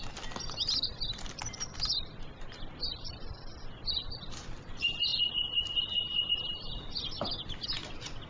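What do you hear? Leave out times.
Birdsong ambience: many small birds chirping.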